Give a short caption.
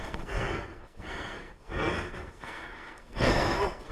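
A motorcycle rider breathing hard, a steady run of heavy breaths in and out.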